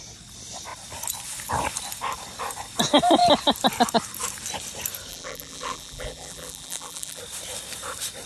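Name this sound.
dog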